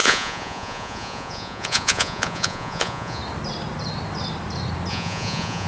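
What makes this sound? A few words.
air rifle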